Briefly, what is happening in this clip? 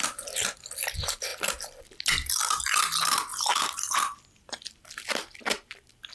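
Close-miked eating sounds: crackly chewing and crunching of food.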